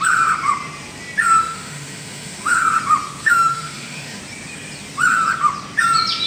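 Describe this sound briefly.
White-rumped shama giving an unusual repeated call.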